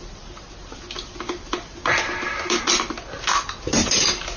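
Hard plastic parts of a Dyson DC24 vacuum and a screwdriver being handled: after a quiet first two seconds, a brief rustle, then a series of sharp clicks and clatters.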